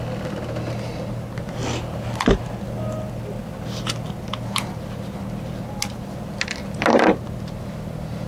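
Small plastic clicks and rattles from a boat's circuit breaker being handled and its housing pulled apart after its rivets were drilled out. There is one sharp click about two and a half seconds in, a few lighter ticks, and a short rattling scrape about seven seconds in, over a faint low hum.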